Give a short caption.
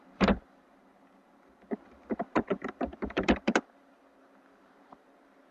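Typing on a computer keyboard: a quick run of about a dozen keystrokes.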